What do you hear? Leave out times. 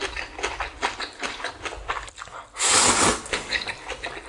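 A person slurping instant ramen noodles in several long, loud slurps, with wet chewing and smacking in between.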